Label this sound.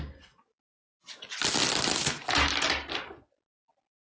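playing cards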